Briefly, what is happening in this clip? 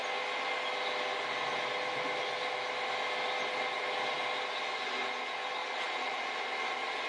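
Heavy mobile crane's engine running steadily during a lift, a constant noise with a steady whine held under it.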